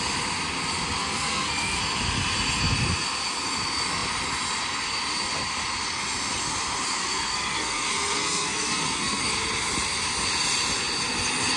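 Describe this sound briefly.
Boeing CH-47 Chinook's twin T55 turboshaft engines running on the ground with a steady high turbine whine and rush, the tandem rotors turning.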